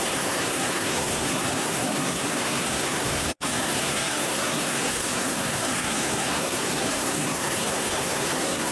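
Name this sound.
rain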